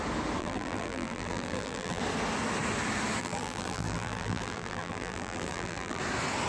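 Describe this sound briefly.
Road traffic: heavy diesel trucks and cars passing on a multi-lane highway, a steady roar of engines and tyres.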